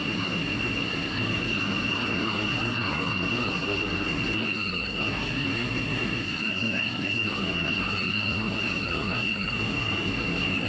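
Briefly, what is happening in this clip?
Fokker F-16A MLU fighter jets taxiing at idle power: a steady jet engine whine with a high constant tone over a broad rumble.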